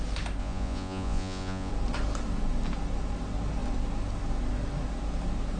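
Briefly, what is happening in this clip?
Steady low electrical hum and fan-like drone from the recording setup.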